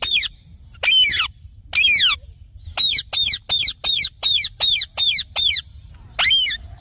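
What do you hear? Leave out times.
Parrot calling.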